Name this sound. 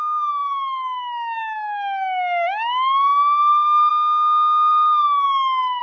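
siren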